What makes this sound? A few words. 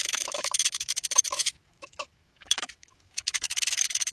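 ratchet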